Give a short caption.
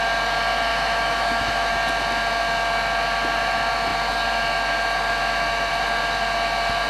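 Electric heat gun running steadily: its fan blows with an even rush of air and a steady whine of several pitched tones. It is heating foam so the pieces fuse together without glue.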